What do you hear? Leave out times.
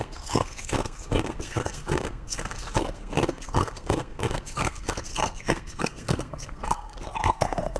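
Clear ice cubes being bitten and crunched between the teeth right at the microphone: a rapid, unbroken run of cracks and crunches as the ice is chewed.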